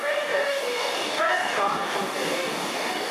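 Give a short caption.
A passenger train rolls slowly past.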